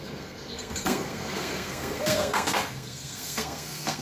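Cardboard box being cut open and its flaps pulled back: scraping and rustling, with a sharp knock about a second in and a cluster of three loud knocks and scrapes around two and a half seconds in.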